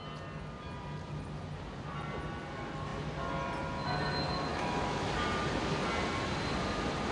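Street traffic rumbling past, growing steadily louder over several seconds, with scattered short higher tones over a heavy low rumble.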